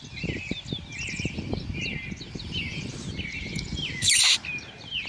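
Small birds chirping over and over in the background over a low rumble of wind on the microphone, with one short, loud burst of noise about four seconds in.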